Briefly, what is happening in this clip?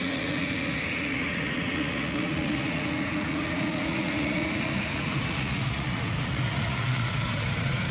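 Twin-engine widebody jet freighter on its takeoff roll, engines at takeoff thrust.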